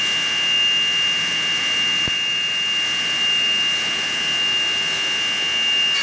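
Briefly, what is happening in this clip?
Multi-blade rip saw for cutting pallet boards running with a steady high whine.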